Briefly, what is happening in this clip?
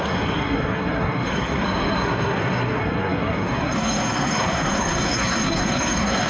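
A Taiwan Railways EMU600 electric train standing at the platform, its onboard equipment giving a steady hum and rumble.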